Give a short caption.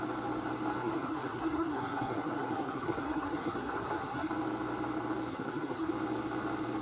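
Milling machine spindle running steadily with a 4-flute end mill boring into an aluminium block.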